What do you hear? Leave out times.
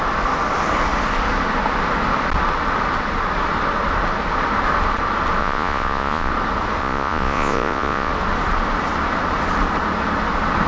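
A car driving at highway speed, with steady road, tyre and engine noise.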